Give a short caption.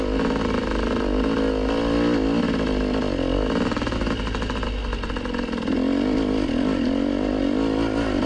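Dirt bike engine on the move, revving up and falling back again and again as the throttle is worked.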